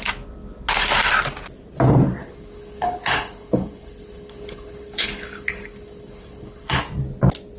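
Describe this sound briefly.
Wooden chopsticks tapping and scraping in a non-stick frying pan, with food frying lightly underneath.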